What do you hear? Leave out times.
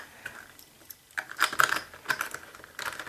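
Alpha CC 3x3 speed cube being turned by hand: its plastic layers click and clatter in quick bursts of turns.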